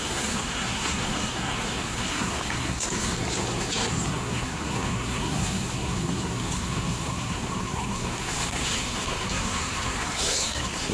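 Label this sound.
rain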